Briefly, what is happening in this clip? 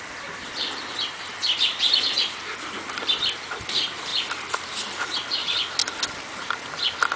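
Small birds chirping in many short, high calls, with a few sharp clicks and smacks from puppies eating out of a shallow plastic bowl.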